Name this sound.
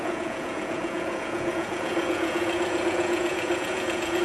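machining center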